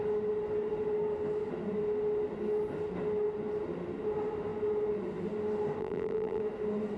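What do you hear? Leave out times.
Shin-Keisei electric commuter train running at speed, heard from inside the front car: steady running noise with a constant high hum over it.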